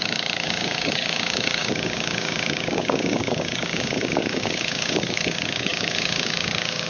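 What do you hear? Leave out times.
Engine-driven water pump running steadily at a constant speed, pumping water into an AquaDam water-filled flood barrier.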